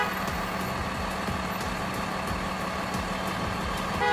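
Car horn blasts: one held blast ends just after the start and another begins near the end, over a steady vehicle engine hum.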